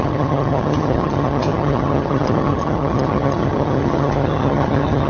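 Steady cabin noise inside the Shanghai maglev train running at about 335 to 350 km/h and still accelerating: a constant rush of noise, heaviest at the low end, with a faint steady whine over it.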